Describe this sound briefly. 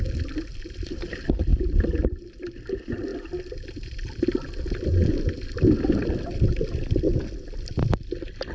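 Water sloshing and gurgling in irregular surges, with a few sharp knocks.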